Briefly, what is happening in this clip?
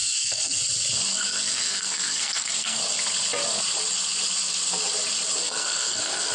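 Diced onions and sliced shiitake mushrooms sizzling steadily in a frying pan.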